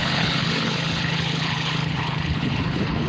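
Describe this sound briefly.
Engine of a road vehicle running steadily as it drives along, heard from on board with a constant low drone and road noise, and a faint higher whine for much of the ride.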